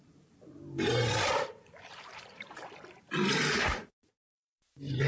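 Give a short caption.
Walrus calling.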